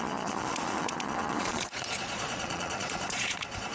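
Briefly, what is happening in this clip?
Steady city street noise with scattered sharp clicks and knocks.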